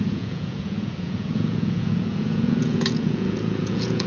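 A steady low mechanical rumble, with a few short sharp clicks about three seconds in as a steel bonsai cutter snips off small twigs.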